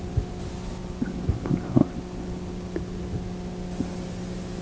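Small light clicks and taps of chain nose pliers gripping and bending fine jewelry wire, a handful of them clustered around one to two seconds in, over a steady low hum.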